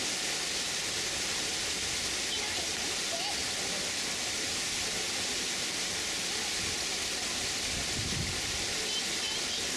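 Steady rushing, hiss-like outdoor background noise, with a few faint short chirps about two and a half seconds in and again near the end.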